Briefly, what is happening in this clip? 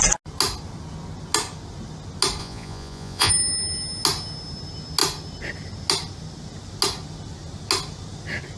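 A clock-like ticking.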